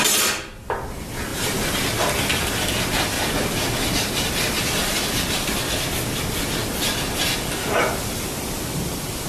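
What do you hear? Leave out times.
A block of beeswax rubbed back and forth along the metal fence and top of a table saw, a steady scraping rub that waxes the surfaces so the tenon jig will glide.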